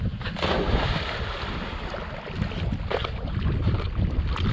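Water splashing and sloshing as a dog wades in to retrieve plastic bottles, over a steady rumble of wind on the microphone.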